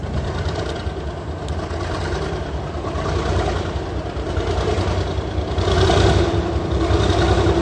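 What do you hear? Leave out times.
Class 37 diesel-electric locomotive, with its English Electric V12 engine, approaching at low speed and growing steadily louder, with a thin high whistle over the engine note.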